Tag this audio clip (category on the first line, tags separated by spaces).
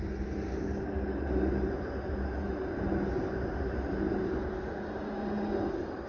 Sound effects > Vehicles
field-recording tram traffic